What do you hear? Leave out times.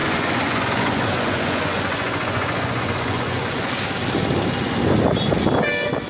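Motor traffic driving through deep floodwater on a road: a steady rush and splash of water thrown up by tyres.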